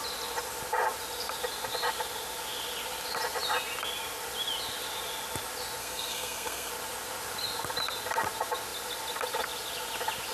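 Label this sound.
bird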